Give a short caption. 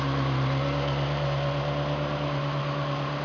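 Ferrari 360 Modena's V8 running at low revs as the car rolls slowly past.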